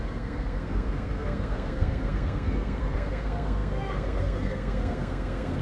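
Steady low rumble of street traffic and idling car engines, with faint, distant voices now and then.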